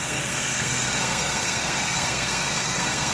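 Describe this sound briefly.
Great Western 2-10-0 steam locomotive #90 standing with a steady, loud hiss of steam and a low hum.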